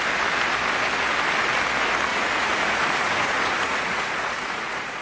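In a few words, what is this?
crowd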